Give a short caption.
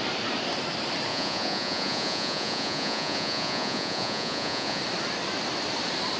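Waterfall: heavy white water pouring over stepped rock ledges in a steady, unbroken rush, with faint voices of people in the background.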